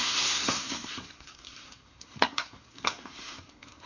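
Tissue paper rustling and crinkling as it is pulled out of a paper gift bag, loudest in the first second and then fading. A few short, sharp crackles follow a little before the end.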